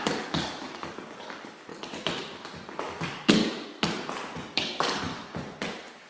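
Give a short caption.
Tap-dance steps.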